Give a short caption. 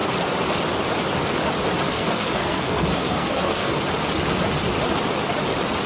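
Steady rain, an even hiss that neither breaks nor changes.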